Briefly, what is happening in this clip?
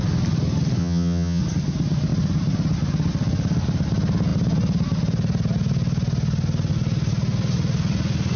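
A steady low engine drone, like a motorcycle running nearby.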